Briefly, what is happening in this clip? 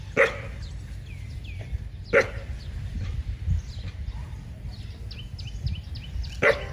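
Village dog barking in warning at a stranger: about six sharp single barks spaced unevenly.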